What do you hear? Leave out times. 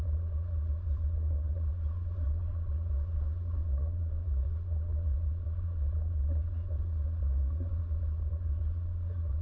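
Motorboat under way, its engine running steadily with a deep, unbroken rumble and water rushing along the hull.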